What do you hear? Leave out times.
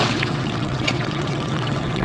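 Redclaw pots thrown from a boat splashing into the water, with water pouring and trickling over a steady low hum.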